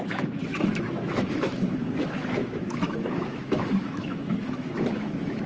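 Water slapping and lapping against a boat's hull, with wind buffeting the microphone.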